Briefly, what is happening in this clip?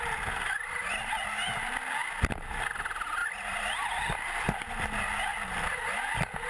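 Traxxas Slash 4x4 electric RC truck heard from its own onboard camera: the motor and drivetrain whine rising and falling with the throttle as the tyres run on dirt, with frequent knocks from bumps.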